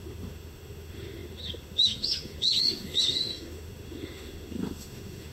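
A small bird chirping: a quick run of about five short, high chirps between one and a half and three seconds in, against otherwise quiet surroundings.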